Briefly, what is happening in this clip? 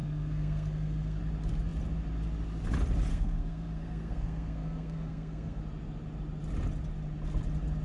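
A car being driven on city streets, heard from inside: steady road and engine rumble.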